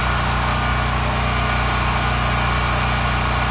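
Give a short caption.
Steady machine hum that does not change in level or pitch.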